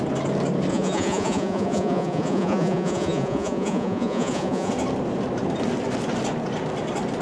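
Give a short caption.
Inside a Mercedes-Benz Citaro G C2 NGT articulated natural-gas bus on the move: the engine runs under steady road and cabin noise.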